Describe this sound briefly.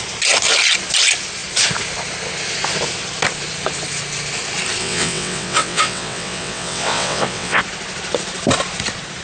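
A steel trowel scraping wet cement mortar and stones being set against stone: irregular clusters of short gritty scrapes and clacks with pauses between them.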